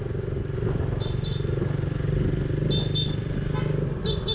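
Motorcycle engine running steadily while riding at cruising speed, heard from the rider's seat. Three pairs of short, high chirps sound over it, about a second and a half apart.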